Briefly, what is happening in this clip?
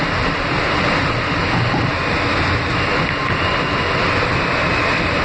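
Inside an R160B subway car in motion: a steady rumble and rush of the train running on the rails.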